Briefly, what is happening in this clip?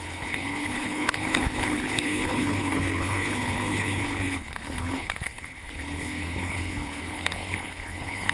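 Quad bike engine running hard along a muddy dirt trail, revs rising and falling with the throttle.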